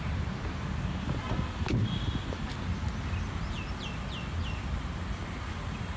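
Outdoor ambience: a low steady rumble on the microphone, one sharp thump about one and a half seconds in, and a quick run of four short falling bird chirps around the middle.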